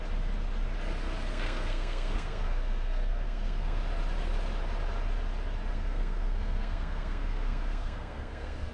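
Volvo FH 500 Aero truck's diesel engine running at low speed, heard from inside the cab as a steady low rumble while the truck creeps and turns.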